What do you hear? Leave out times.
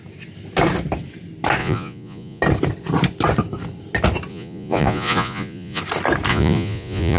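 Fiskars X17 splitting axe striking and splitting dry firewood rounds on a chopping block: a series of sharp wooden knocks and cracks, irregularly spaced, some in quick pairs.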